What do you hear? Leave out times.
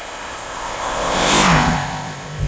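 Carver One three-wheeler driving past.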